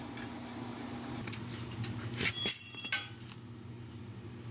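A sharp metallic clank about two and a half seconds in, ringing with several high tones for under a second before cutting off short, followed by a smaller click, over a steady low hum.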